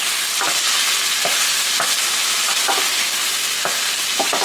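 Onion and canned peas and carrots frying in olive oil in a pan, a steady sizzle. A wooden spoon stirs them, knocking against the pan several times.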